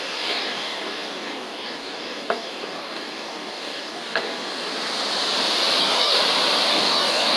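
River water rushing over rocks in a rapid: a steady rushing that swells louder over the second half and drops back near the end. Two sharp knocks about two seconds apart stand out over it.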